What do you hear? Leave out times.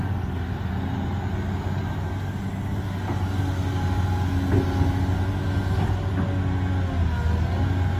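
Caterpillar tracked excavator's diesel engine running steadily under load while the bucket digs mud from a pond.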